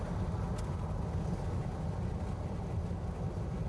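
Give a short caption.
Steady road noise of a car driving at highway speed: a constant low rumble of tyres and engine.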